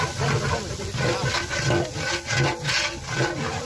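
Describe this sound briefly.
A long metal ladle scraping and stirring frying onions and spices in a large aluminium cooking pot.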